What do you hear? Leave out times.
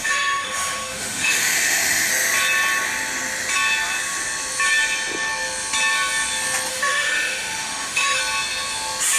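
New Haven 3025, a 2-6-2 steam locomotive, backing slowly.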